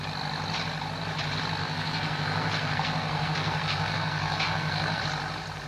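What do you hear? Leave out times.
A motor vehicle's engine running steadily.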